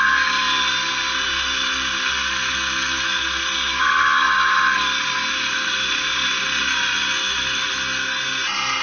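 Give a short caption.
FABTEC BS 250 bandsaw running, its blade cutting through a thick block of wood, a steady whining saw sound that shifts in tone a few times.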